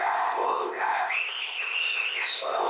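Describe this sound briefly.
A group of voices chanting.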